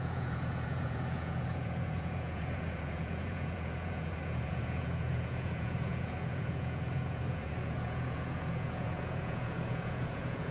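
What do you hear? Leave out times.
Case IH Farmall 95C tractor's four-cylinder diesel engine running steadily as the front loader works a manure grapple, digging into and lifting a load of animal manure.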